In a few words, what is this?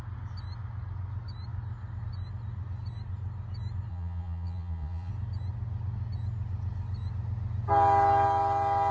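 train horn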